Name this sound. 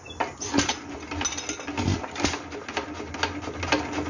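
hit-and-miss engine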